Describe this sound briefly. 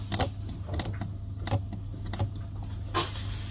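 Irregular clicks and taps from a Roca Laura Plus boiler control panel being handled and its buttons pressed, over a steady low hum.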